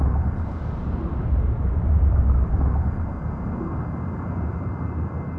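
A low, steady rumble with a faint thin high tone above it, slowly fading away.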